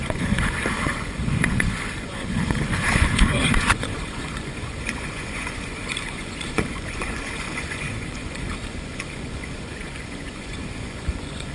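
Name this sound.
kayak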